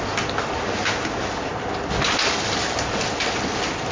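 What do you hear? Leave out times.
Scattered light clicks and taps of things being handled in a quiet room.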